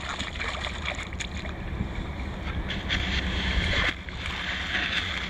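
Moving river water rushing and splashing around a wading angler's legs, with wind rumbling on the microphone.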